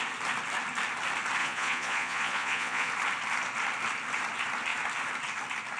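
Audience applauding, dense steady clapping that eases slightly near the end.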